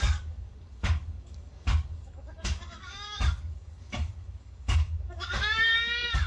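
Newborn goat kids bleating: three calls, the loudest and longest about five and a half seconds in. Short, sharp knocks recur about every three-quarters of a second throughout.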